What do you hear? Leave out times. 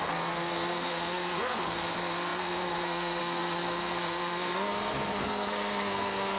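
Small two-stroke RC car engine running, its pitch stepping up and down, under a steady hiss of static from the wireless camera link.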